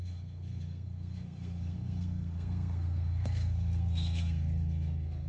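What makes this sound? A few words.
vehicle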